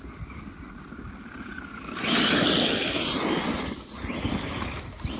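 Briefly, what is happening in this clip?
A small off-road vehicle driving on dirt forest trails.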